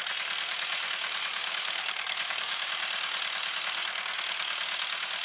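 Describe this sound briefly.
Diesel engine of a 1973 JCB 3D backhoe loader running steadily while the front loader lifts its bucket and lowers it again.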